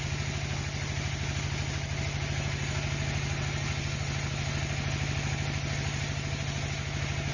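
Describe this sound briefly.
Band sawmill running steadily as its blade saws through a long teak log: a constant machine hum with a strong low drone.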